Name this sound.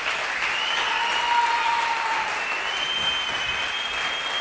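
audience applause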